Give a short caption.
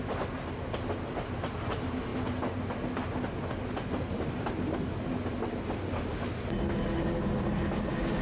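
Train running along the track.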